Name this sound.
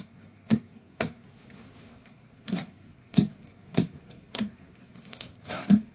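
slime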